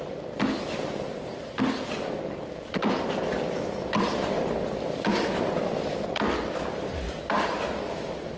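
Skimill ski-treadmill driven by double-poling strokes: a sharp knock at each stroke, about once a second, each followed by a short rushing noise that fades as the belts run on.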